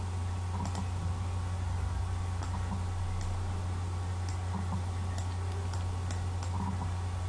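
Computer mouse clicking about ten times at irregular intervals over a steady low electrical hum.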